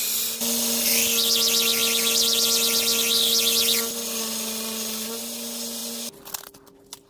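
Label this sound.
belt grinder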